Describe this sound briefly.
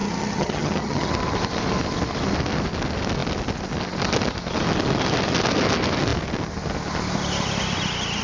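Go-kart engine running hard as the kart laps the track, heard from the driver's onboard camera. Its note rises and falls as the kart accelerates and slows through the corners.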